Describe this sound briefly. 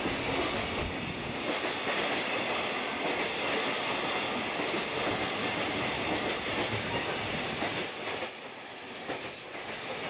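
Container wagons of a JR Freight train rolling past, with a continuous rumble and the wheels clattering over the rail joints.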